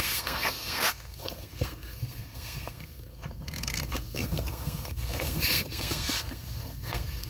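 Scraping, rubbing and sharp clicks of a stubborn plastic carpet-retaining clip in a car footwell being pried at by hand, with one loud snap-like click about half a second in.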